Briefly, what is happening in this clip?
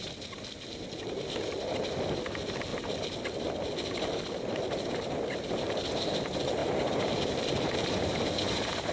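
Mountain bikes rolling downhill on a dirt trail covered in dry leaves: tyres rustling through the leaves, with small rattles and clicks as the bikes go over bumps.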